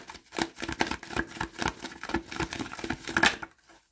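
A deck of tarot cards being shuffled by hand: a quick run of card-on-card snaps, several a second, stopping abruptly near the end.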